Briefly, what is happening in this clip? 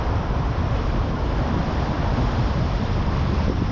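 Steady road and wind noise of a car on the move: an even low rumble that holds unchanged throughout.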